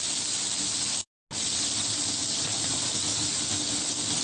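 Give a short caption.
Hot dog pieces sizzling steadily in hot grease on an electric griddle as they are turned with a spatula.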